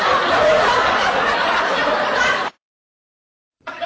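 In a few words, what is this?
human voice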